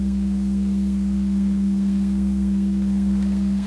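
Organ holding a steady chord over a low bass note, released just before the end and dying away.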